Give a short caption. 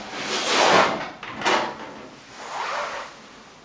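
A door or fitting being opened by hand.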